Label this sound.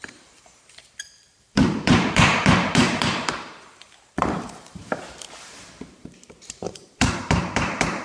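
hammer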